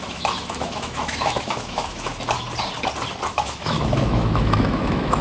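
Horse hooves clip-clopping, several uneven knocks a second. About three and a half seconds in they give way to a sudden, louder low rumble.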